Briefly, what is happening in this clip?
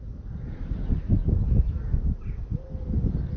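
Birds calling outdoors over wind gusting on the microphone.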